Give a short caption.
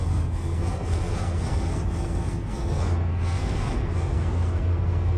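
Outboard motors of a World Cat 325CC catamaran running steadily with the boat underway: a low, even drone mixed with the rush of wind and the churning wake.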